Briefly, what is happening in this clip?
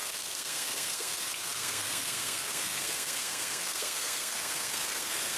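Heavy rain falling steadily, with runoff pouring off a roof edge.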